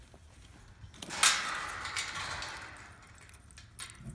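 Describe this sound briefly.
Handling noise from a phone camera carried over straw-covered ground, with footsteps.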